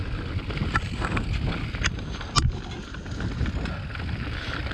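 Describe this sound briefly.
Heavy wind buffeting on a chest-mounted GoPro's microphones as a mountain bike descends a trail at speed.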